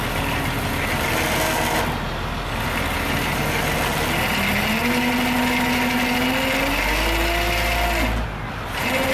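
Digger derrick truck (2001 GMC C7500) running its hydraulics to work the auger, the engine speeding up under hydraulic load. The pitch climbs from about four seconds in, dips briefly near the end, then rises again.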